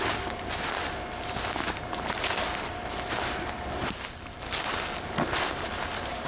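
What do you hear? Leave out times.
Footsteps walking through the woods, rustling and crunching in the leaf litter at an uneven pace.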